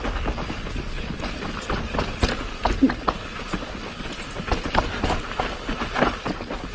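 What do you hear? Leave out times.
Mountain bike riding down a rough trail: a dense, irregular clatter of knocks as the tyres hit rocks and roots and the bike rattles, over a steady low rumble.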